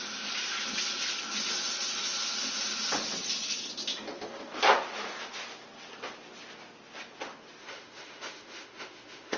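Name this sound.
water tap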